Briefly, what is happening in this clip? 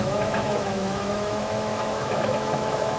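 Bilge pump starting up in a tank of hot water, pushing water into garden hose: a few short gurgles.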